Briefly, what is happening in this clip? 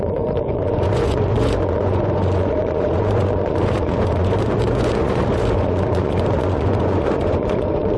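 Motorcycle engine running at a steady riding pace, loud, mixed with heavy wind rumble on the microphone of the moving vehicle it is recorded from.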